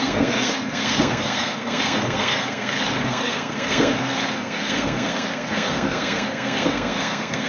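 Marvel No. 2 draw-cut power hacksaw cutting a metal bar, its blade rasping back and forth at about two strokes a second over the steady hum of the electric motor driving it. The saw runs slower than it should because it is driven through a gear-reduction motor rather than its line shaft.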